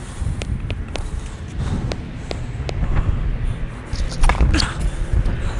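Footsteps on a hard tennis court with a few light clicks, then a sharper knock about four and a half seconds in, over a low outdoor rumble.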